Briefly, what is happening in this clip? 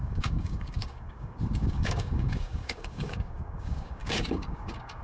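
Hands working on a tractor's air filter canister: a series of sharp plastic and metal clicks and knocks as the canister's latches and cap are handled, over a low rumble.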